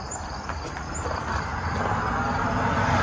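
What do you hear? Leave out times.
Crickets chirping steadily, with scattered footsteps on gravel.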